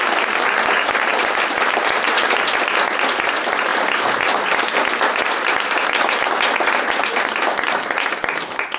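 Concert hall audience applauding: dense, steady clapping that thins to a few scattered claps near the end and stops.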